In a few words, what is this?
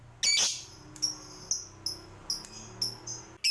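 lovebird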